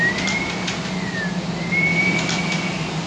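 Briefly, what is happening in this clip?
MTR Tung Chung Line A-Train heard from inside the car while running at speed: steady rumble of wheels on track and a low motor tone that steps slightly lower in pitch.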